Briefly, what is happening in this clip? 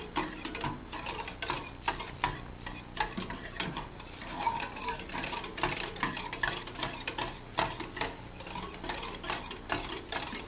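Wire whisk rattling and scraping against a metal pot as milk pudding is stirred.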